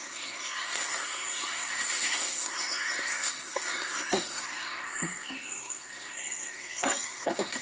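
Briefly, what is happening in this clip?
Irregular wooden knocks and clatters as long poles are handled and set against a lean-to shelter frame. Woodland birdsong runs underneath, including two runs of high, thin repeated notes.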